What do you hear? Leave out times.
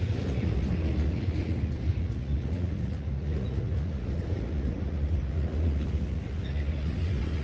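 Low, steady rumble of passing vehicles, slowly fading away.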